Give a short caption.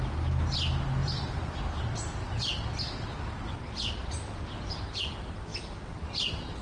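A bird chirping.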